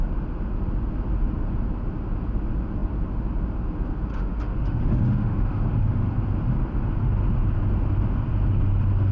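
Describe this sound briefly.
Road noise inside a moving car at highway speed.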